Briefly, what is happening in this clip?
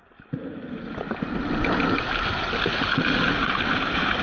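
Muffled underwater sound from a camera submerged in shallow sea water.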